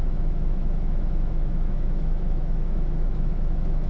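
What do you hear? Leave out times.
Scania city bus engine running with a steady low hum, heard from inside the bus.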